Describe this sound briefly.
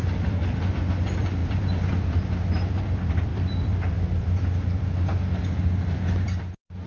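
Heavy diesel demolition machinery running steadily, a deep even drone with scattered light knocks.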